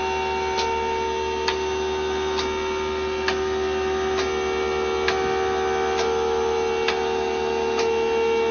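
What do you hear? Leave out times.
Mini 3D-printed Federal Signal Thunderbolt 1003 siren sounding a steady tone as its horn rotates.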